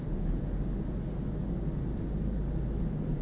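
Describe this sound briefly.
Car's engine running, a steady low rumble heard from inside the cabin, with a few faint clicks.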